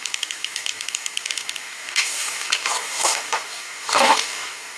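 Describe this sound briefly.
Hot glue gun being squeezed.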